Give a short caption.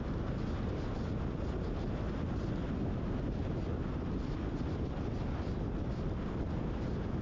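Steady road and wind noise from a Tesla Model Y Long Range being driven: tyres on the road and rushing air, heaviest in the low end and even throughout.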